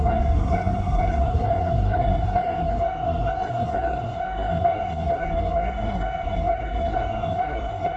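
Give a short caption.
Japanese level-crossing alarm ringing in steady repeated strikes.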